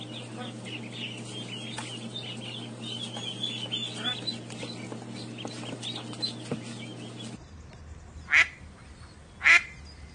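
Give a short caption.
Muscovy ducks calling.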